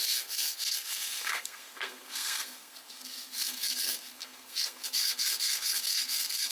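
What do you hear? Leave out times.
Charcoal pencil scratching across a canvas sheet in quick, repeated sketching strokes, coming in bursts with short pauses between them.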